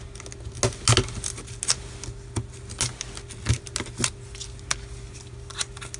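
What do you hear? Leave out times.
Scattered sharp clicks and taps, coming in small clusters, of a metal pry tool and plastic phone parts as a Samsung Galaxy S4 with a cracked screen is worked open by hand. A faint steady hum runs underneath.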